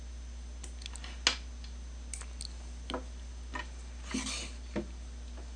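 Scattered small plastic clicks and taps from handling an RJ45 network cable plug and its plastic inline coupler, with a short rustle of the cable about four and a half seconds in.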